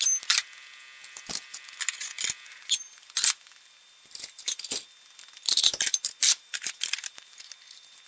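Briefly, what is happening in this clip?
Metal aircraft weighing-scale platforms being slid and set onto the wooden shelves of a plywood cabinet.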